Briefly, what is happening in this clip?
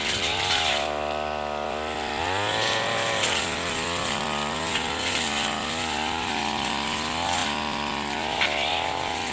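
Backpack brush cutter's small petrol engine running at working speed as it clears grass and weeds. Its pitch wavers up and down.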